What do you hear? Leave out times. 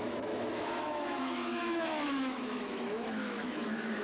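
Historic sports racing cars' engines at high revs, several overlapping, their pitch climbing and dropping again and again as the cars accelerate, shift gears and slow for corners.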